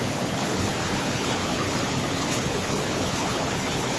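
Steady, even hiss of background noise with no distinct sounds standing out.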